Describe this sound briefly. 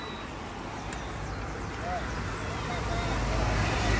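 Road traffic noise from a busy city avenue, heard from a moving pedal cart.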